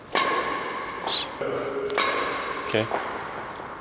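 Badminton racket hitting a shuttlecock with backhand strokes, twice about two seconds apart, each a sharp crack followed by a ringing tone that hangs in the large hall.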